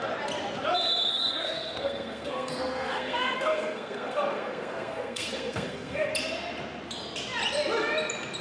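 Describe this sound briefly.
Volleyball rally in an echoing gym.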